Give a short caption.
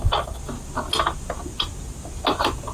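Scattered metallic clicks and light knocks of hand tools and bolts against the Yamaha Sniper 150's crankcase as crankcase bolts are fitted by hand.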